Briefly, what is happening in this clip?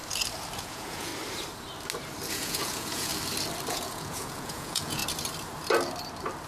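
Metal grill tongs clicking and clinking against the steel grate of a charcoal grill as a pork tenderloin is gripped and turned.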